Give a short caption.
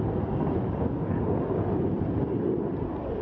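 F-16 Fighting Falcon fighter jet engine, a loud steady rushing jet noise as the aircraft flies a display manoeuvre overhead.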